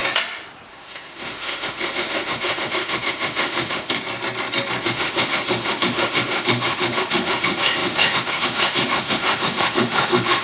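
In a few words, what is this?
hand saw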